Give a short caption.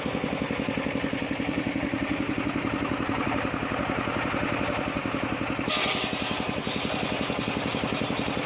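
Homemade engine-driven circular saw bench running steadily while ripping planks of waru (sea hibiscus) wood. The blade's cutting whine swells and fades as boards are fed through, with a few short knocks.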